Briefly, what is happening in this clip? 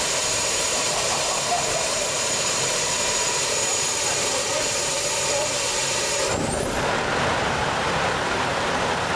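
Homemade gas turbine running.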